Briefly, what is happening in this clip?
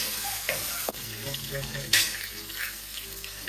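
Sliced meat sizzling in hot oil in an aluminium wok, stirred and scraped with a wooden spatula, which knocks against the pan in scattered clicks.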